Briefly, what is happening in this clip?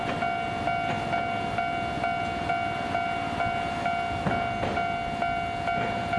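Hankai Tramway Mo501-type tram No. 505 and road traffic running along the street.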